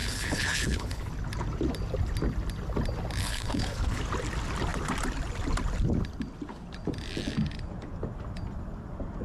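Kayak on open water: water washing and lapping at the hull in bursts every few seconds, with scattered knocks and clicks from the paddle and gear against the boat. A heavy thump comes about six seconds in, after which the low rumble under it drops away.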